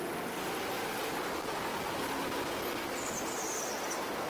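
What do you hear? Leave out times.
Go-kart engine running hard, its pitch rising and falling as the kart speeds up and slows for corners. Short high tyre squeals come several times through the turns.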